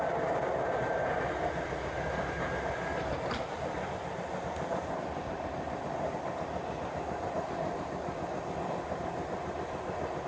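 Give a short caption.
Sotetsu 7000 series electric commuter train (set 7710F) running, heard from inside the car: a steady rolling and running noise with wheels clattering over rail joints.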